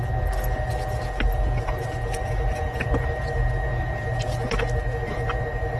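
Hand-carving a wooden lure body held in a bench vise: a few short, sharp clicks and light knocks from the carving tool and the wood, the loudest a little before five seconds in, over a steady low hum.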